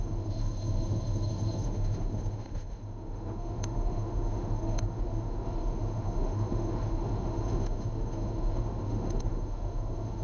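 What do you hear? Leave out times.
Steady wind rumble on the microphone of a camera riding on a moving bicycle, mixed with the hum of tyres rolling on pavement.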